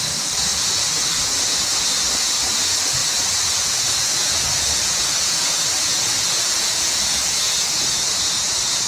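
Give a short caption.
A steady, high-pitched shrill of cicadas in the trees, unbroken throughout, over a softer rush of falling water from the waterfall.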